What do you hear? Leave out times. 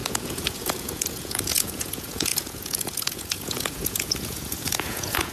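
Wood campfire crackling.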